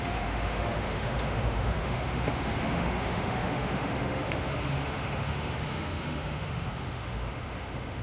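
Fire department ladder truck's diesel engine pulling out and accelerating away, its engine note rising in the middle, then easing off as it moves down the street.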